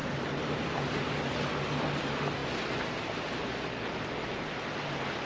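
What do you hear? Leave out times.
Jeep Wrangler TJ driving on a dirt mountain trail: a low engine hum under a steady rushing noise.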